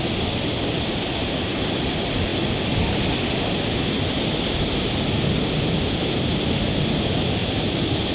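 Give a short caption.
Ocean surf: waves breaking offshore and washing up a sandy beach, heard as a steady rushing noise.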